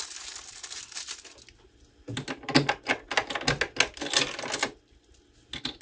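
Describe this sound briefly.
Rapid clicking and rattling of a RotoPax LOX mount's locking handle being twisted and worked by hand: a scratchy rattle first.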